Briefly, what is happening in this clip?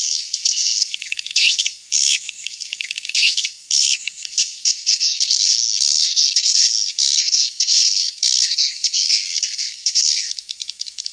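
Swiftlet calling recording: a dense, continuous chattering twitter of many edible-nest swiftlets, high-pitched and with nothing in the low range, broken only by short gaps. It is a lure call of the kind played from swiftlet houses to attract birds to roost and nest.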